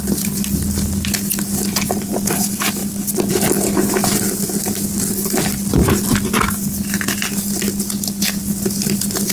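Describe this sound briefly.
Gym chalk lumps being crushed and crumbled by hand in a bowl of chalk powder: a continuous gritty crunching and rustling, with a few sharper cracks as pieces break. A faint steady low hum runs underneath.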